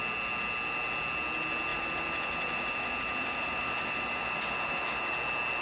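Wood lathe running steadily with a constant high motor whine as it turns a pen blank, with a couple of faint ticks about four and a half seconds in.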